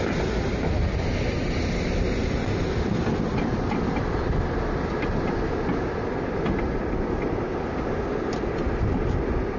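Freight train of long dark wagons rolling past: a steady rumble of wheels on rails, with scattered short clicks as the wheels run over the track.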